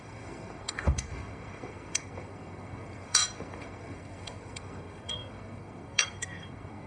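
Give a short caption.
A spoon clinking against a small porcelain bowl as it is stirred, about a dozen light, irregular clinks.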